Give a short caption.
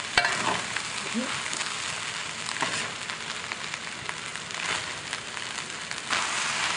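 Fried rice sizzling in a large stainless steel skillet while a slotted metal spatula stirs and tosses it, with frequent scrapes and clacks of the spatula against the pan over a steady hiss.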